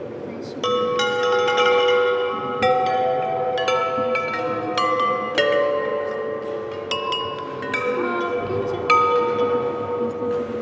Vlamingenstraat, Leuven, Belgien - Leuven - Kadoc - clinamem - sound installation
Inside the old cathedral - the sound of a sound installation by Celeste Boursier-Mougenot entitled "clinamen" - part of the soun art festival Hear/ Here in Leuven. The sounds of floating porcelan bowls triggering each other while swimming in a round pool surrounded by
visitors talking.
international sound scapes & art sounds